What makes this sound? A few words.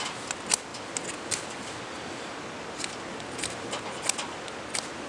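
kindling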